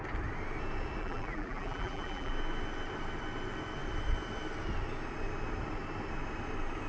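Two small brushless drone motors spinning on a repaired Racerstar 4-in-1 ESC, with a whine that rises about half a second in, holds steady, then drops in pitch and changes again near the end. The motors run normally, so the repaired ESC is working.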